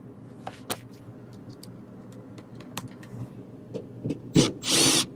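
Handling noises at a sheet-metal furnace cabinet: a few faint clicks and taps, then a short, loud rasping burst about four and a half seconds in.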